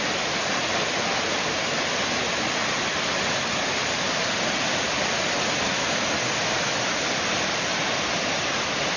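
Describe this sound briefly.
Loud, steady rush of the Kravica waterfall.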